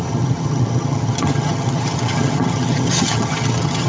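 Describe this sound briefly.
Paper dollar bills being counted out by hand: a handful of short, sharp clicks and soft rustles, spaced irregularly, over a steady low hum.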